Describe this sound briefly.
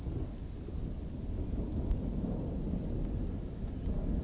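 Continuous low rumble of thunder from a supercell thunderstorm.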